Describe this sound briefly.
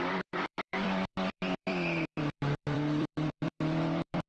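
Small rally car's engine running hard through a hairpin.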